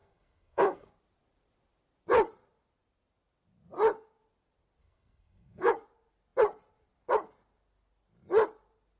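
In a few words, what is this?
dog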